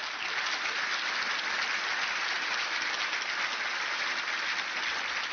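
Audience applauding: a dense, steady clapping that starts all at once.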